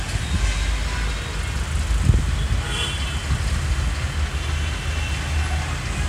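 Low, steady rumble of a WDM3D diesel locomotive drawing a train slowly toward the listener, with a single knock about two seconds in.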